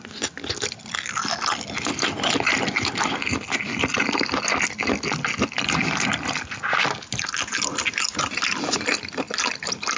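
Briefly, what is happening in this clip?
Close-miked chewing of raw beef sushi (mungtigi.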